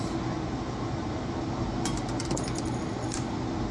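Small gold beads clicking and clinking as they are handled: a quick flurry of clicks about two seconds in and a single sharp click near the end.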